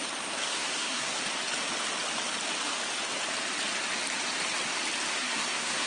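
Running water of a deep creek, a steady, even rush with no breaks.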